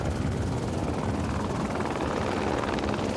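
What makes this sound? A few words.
jet engine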